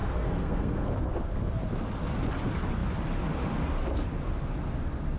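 Wind rushing over the microphone with the steady rumble of a moving vehicle, recorded at its open side window while driving. The sound drops out for a split second near the end, then carries on.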